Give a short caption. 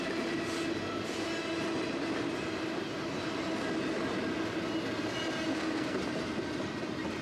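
CSX double-stack intermodal freight train rolling steadily past: continuous rumble and clatter of container cars on the rails, with a steady metallic squealing ring from the wheels.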